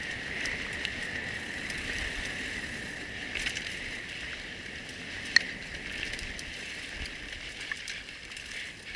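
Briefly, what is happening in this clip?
Mountain bike riding over a rough dirt trail: tyres rolling and the frame and chain rattling, over a steady high-pitched drone.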